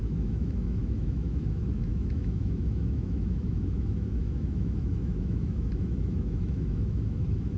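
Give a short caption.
Steady low rumble inside the cabin of a Boeing 737-700 descending on approach to land: the CFM56-7B engines and the air rushing past the fuselage.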